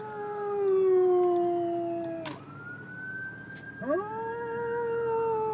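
A dog howling inside a car: a long howl that sags slightly in pitch and breaks off about two seconds in, then a second long howl starting about three and a half seconds in.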